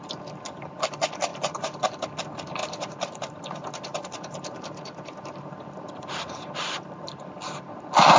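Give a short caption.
Instant black-bean noodles (Jjapaghetti) slurped with chopsticks in three runs of four or five quick slurps.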